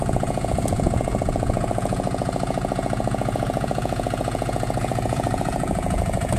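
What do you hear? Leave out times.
A fishing boat's engine idles steadily, with a few light knocks on top.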